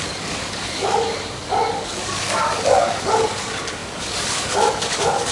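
A dog whimpering faintly in a string of short, pitched whines, with a light crinkle of cling film being peeled off a roast midway through.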